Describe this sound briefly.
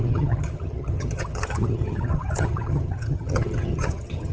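Several guinea pigs biting and chewing a raw cauliflower: a rapid, irregular scatter of small crisp crunches.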